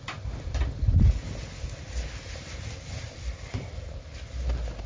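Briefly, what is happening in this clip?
Scattered clinks and knocks of dishes and pots being handled, coming at irregular intervals, with a couple of brief bits of speech.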